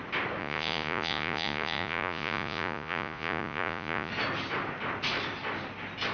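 Hammers striking steel ship's ribs on a bending slab as they are hammered and twisted to shape. The blows come irregularly, two or three a second, as clangs with a short metallic ring.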